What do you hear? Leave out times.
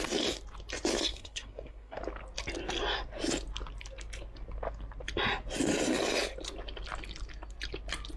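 Close-miked slurping and wet chewing of spicy fire-chicken noodles: a string of short, loud slurps with quieter chewing in between.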